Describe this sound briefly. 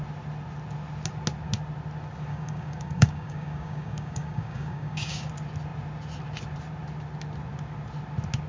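Small LEGO-compatible plastic bricks clicking as they are pressed together by hand: scattered faint sharp clicks.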